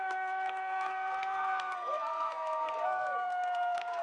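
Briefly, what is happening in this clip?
Theatre audience applauding and cheering.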